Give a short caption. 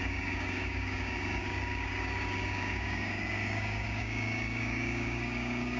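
Formula Junior single-seater racing car's engine running hard under racing load, heard from the car's onboard camera.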